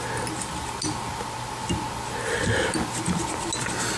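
Small handling sounds of fly tying at the vise: one sharp click about a second in, then faint rustling and a few light ticks, over a faint steady hum.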